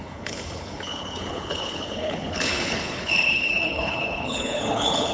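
Badminton play in an echoing sports hall: a few sharp racket-on-shuttlecock smacks, then high squeaks of court shoes on the floor that grow louder toward the end.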